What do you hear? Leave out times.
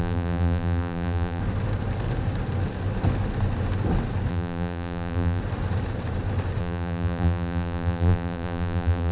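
Steady low hum of a car heard from inside the cabin as it rolls slowly on wet pavement, with a few faint ticks.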